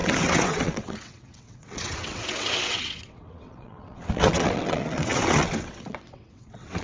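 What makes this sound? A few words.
poured feed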